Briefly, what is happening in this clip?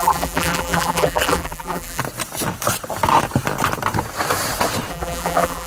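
A child moving about and climbing over a car's leather seats: scattered soft clicks, knocks, creaks and clothing rustle.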